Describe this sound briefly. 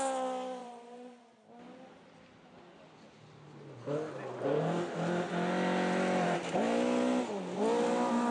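Rally cars on a gravel stage passing one after another, four loud passes in all. Each engine is revved hard, its note dipping at each lift or gear change and climbing again.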